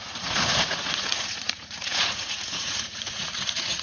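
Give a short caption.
Rustling and crinkling handling noises, dense and irregular, broken by abrupt cuts into several segments.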